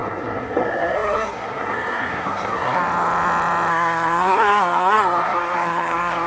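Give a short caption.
HPI MT2 nitro RC monster truck's small two-stroke glow engine at speed, its high whine rising and falling with the throttle and wavering quickly at full revs.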